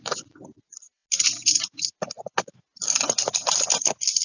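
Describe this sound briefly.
Irregular clicking, tapping and clattering of hands handling a serger's plastic parts, in bursts with short pauses, with a low hum under the louder stretches.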